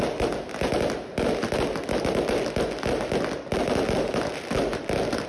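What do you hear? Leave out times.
Fireworks barrage: shells launched from street level, with bangs coming in quick, unbroken succession and bursting overhead. The bangs are loud and crackle throughout.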